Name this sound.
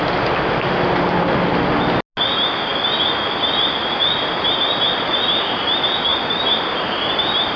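insect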